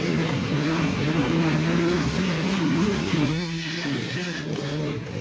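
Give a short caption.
Several motocross bikes racing around a dirt track, their engines revving up and dropping off over and over as the riders accelerate, shift and brake around the course.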